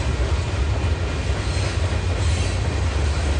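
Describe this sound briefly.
Freight cars of a passing manifest train, mostly covered hoppers, rolling by with a steady heavy rumble and the rattle and clatter of steel wheels on the rails.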